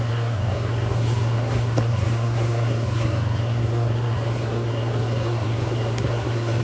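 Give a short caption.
Steady low droning hum.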